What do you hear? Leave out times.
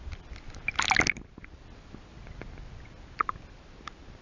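Water splashing and sloshing against a GoPro housing as it goes under the surface.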